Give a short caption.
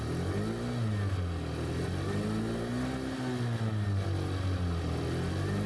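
Stock, brand-new Honda NSC 50 R scooter's 49 cc four-stroke single-cylinder engine, heard at the exhaust silencer, being revved with the throttle while standing still.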